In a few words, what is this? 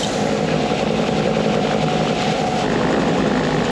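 engine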